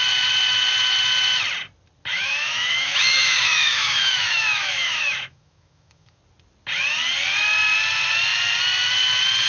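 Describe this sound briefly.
Miya Epoch Command X-8S electric fishing reel's motor whining as it turns the spool.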